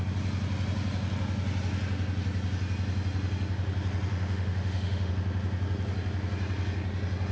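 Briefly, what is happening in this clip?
EMD GP30 diesel locomotive running under power as it passes and pulls away, its engine a heavy, steady drone.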